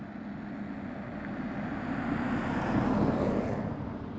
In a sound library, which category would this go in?
Sound effects > Vehicles